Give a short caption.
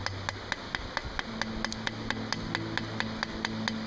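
A hand-held river stone hammering a length of 8 mm steel rebar laid on a boulder used as an anvil, forging the bar into a knife blade.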